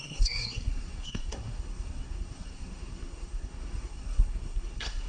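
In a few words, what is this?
door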